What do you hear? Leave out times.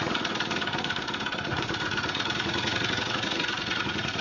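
Pionjär petrol rock drill, a two-stroke breaker, running loud and continuously as its chisel hammers into concrete.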